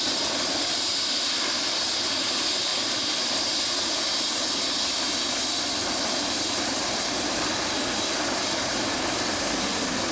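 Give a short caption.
Airbus EC135 P2 helicopter running on the pad with its main rotor turning: a steady, loud turbine whine from its twin turboshaft engines, mixed with rotor noise.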